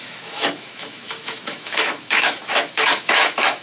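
A hand unscrewing a large rubberized clamping knob on a telescope's truss ring, making a quick, irregular series of small clicks and rubbing sounds. They are sparse at first and come thicker and louder in the second half.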